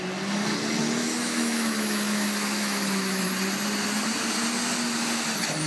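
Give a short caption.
Case IH Pro Stock pulling tractor's turbocharged diesel engine making a pull. It runs steadily.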